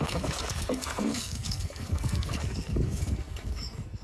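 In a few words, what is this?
water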